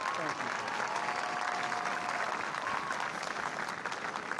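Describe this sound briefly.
Large crowd applauding steadily, a dense clatter of many hands clapping.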